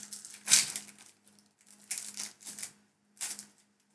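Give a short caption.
Foil Pokémon TCG booster pack wrapper being torn open and crinkled by hand.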